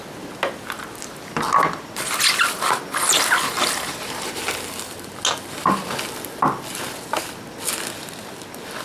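Water poured from a plastic bottle into a clear plastic tub of dry sphagnum moss, a short splashy hiss about two seconds in, then the wet moss squished and kneaded by hand, with light clicks and knocks of the plastic tub.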